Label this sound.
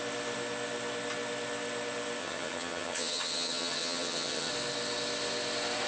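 TIG welder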